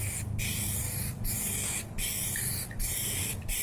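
Aerosol spray-paint can spraying in several passes, its hiss breaking off briefly about once a second.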